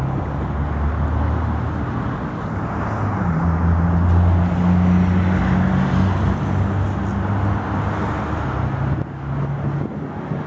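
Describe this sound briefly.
Tatra trams running along the tracks, their electric traction equipment giving a low hum of a few steady notes that shift in pitch, over road traffic passing alongside.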